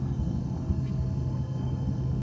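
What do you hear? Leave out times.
Embraer ERJ-145's rear-mounted Rolls-Royce AE 3007 turbofan heard from inside the cabin right beside it as the jet rolls along the runway.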